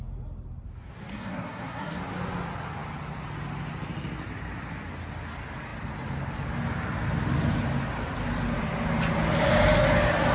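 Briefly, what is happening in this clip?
2012 Ford F-150's 5.0L Coyote V8 through a straight-piped dual exhaust (Y-pipe into dual tailpipes).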